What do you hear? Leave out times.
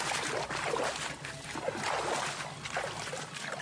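Hands splashing and sloshing in shallow, muddy ditch water as they are rinsed, in an uneven run of small splashes.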